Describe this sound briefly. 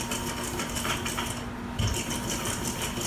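Hands pressing and smoothing crumbly crust dough on a springform pan's metal base.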